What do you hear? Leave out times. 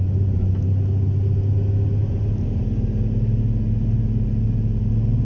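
Engine and road noise heard from inside a moving vehicle's cabin.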